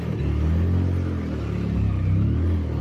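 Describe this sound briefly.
Motorcycle engine pulling at low revs, its pitch rising and falling as the throttle is worked over a rough, rocky dirt track.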